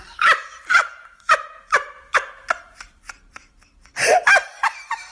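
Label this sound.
laughter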